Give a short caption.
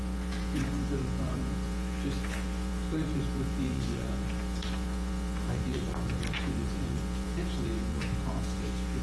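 Steady electrical mains hum with a ladder of overtones, with faint indistinct low talk underneath and a few sharp small clicks.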